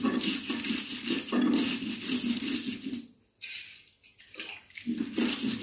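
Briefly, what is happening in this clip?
Stone roller rubbed back and forth on a flat sil-batta grinding stone, crushing garlic cloves, dried red chillies and cumin seeds into a paste: dense gritty scraping with many small crunches, in four spells separated by short pauses.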